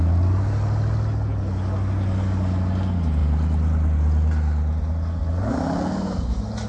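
Off-road buggy's engine running under load as it climbs a steep grass slope, its pitch dipping about halfway through and rising and falling again near the end.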